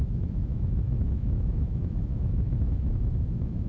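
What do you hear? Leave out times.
Steady, loud low rumble: a dense deep noise with no distinct tones, beats or separate events, holding an even level throughout.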